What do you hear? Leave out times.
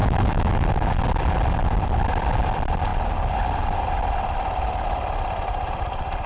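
Car driving along a country lane, picked up by a dashcam inside the car: a steady mix of engine and tyre noise with a constant drone.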